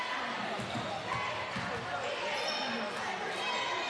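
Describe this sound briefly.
Basketball being dribbled on a hardwood gym floor during play, with indistinct voices of players and spectators echoing through the hall.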